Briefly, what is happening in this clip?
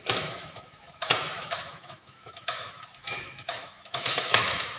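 Hands working parts loose inside an open stereo amplifier's metal chassis: a run of irregular clicks and knocks.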